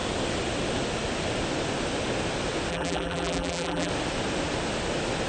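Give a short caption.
Steady, even rush of flowing river water from the Arkansas River tailwater.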